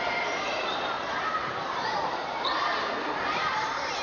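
Many girls' voices shouting and calling over one another, echoing in a large gymnasium hall as a dodgeball game is played, with the odd ball or foot thud on the wooden court.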